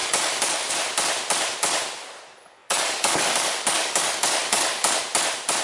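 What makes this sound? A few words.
gunshots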